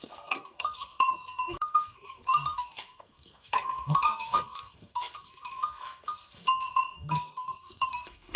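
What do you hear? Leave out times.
Small metal bells on the necks of long-haired goats clinking on and off as the goats feed from a metal basin, mixed with short clicks and knocks.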